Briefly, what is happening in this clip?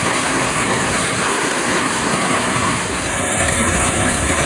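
Rainfed creek water rushing and splashing down small rocky cascades in a steady torrent, the creek running high after a night's rain.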